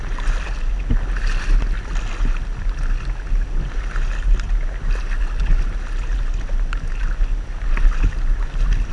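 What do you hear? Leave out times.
Shallow creek water rushing and splashing around a camera held right at the water's surface, with frequent small splashes and knocks over a steady low rumble.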